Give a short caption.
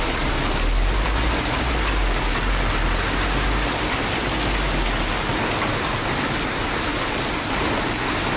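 Heavy rain pouring onto a wet paved street, a steady dense hiss of drops and splashing.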